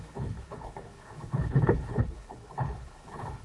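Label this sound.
kayak hull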